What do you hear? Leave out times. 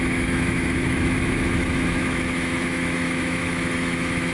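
Ultralight trike's engine running steadily in cruising flight, an even drone with wind rushing over the microphone.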